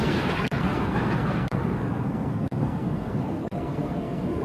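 Steady low rumbling noise, with a higher hiss over it that fades away during the first two seconds.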